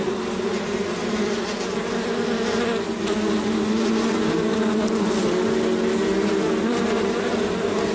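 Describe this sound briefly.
Swarm of bees buzzing.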